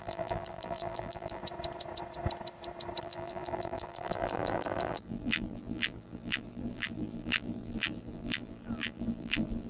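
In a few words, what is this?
clock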